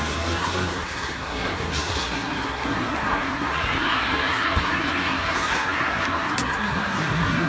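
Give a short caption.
Road traffic: cars driving past on a city street.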